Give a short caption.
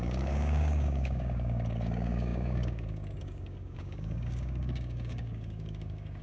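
Saurer tracked armoured personnel carrier's engine running low and steady.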